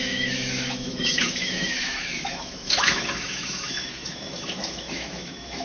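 Kitchen tap running into a stainless steel sink while a glass container is rinsed and scrubbed under the stream, with a few sharp clinks and knocks of the glass, the loudest about two and a half seconds in.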